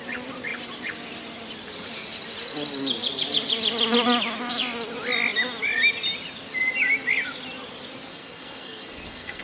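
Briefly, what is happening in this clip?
Small birds singing.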